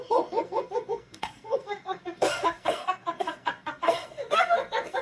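Women laughing hard in quick, repeated bursts.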